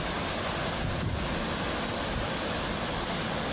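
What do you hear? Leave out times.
Steady rushing of a waterfall and its river in a rock gorge, an even wash of noise.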